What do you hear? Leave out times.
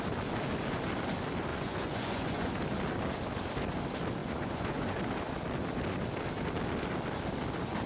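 Steady rush of wind on the microphone from a moving passenger train's open window, over the train's even rolling noise on the track.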